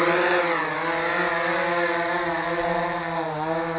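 Wingsland Minivet brushless quadcopter's four motors and propellers whirring as it lifts off and hovers. It is a steady, many-toned buzz whose pitch swells briefly near the start, then holds with small wobbles as the drone steadies.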